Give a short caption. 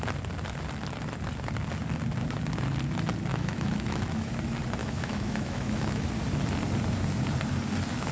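Low hum of a motor vehicle engine over light rain pattering.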